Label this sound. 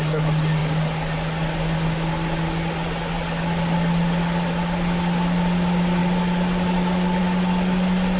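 jet engine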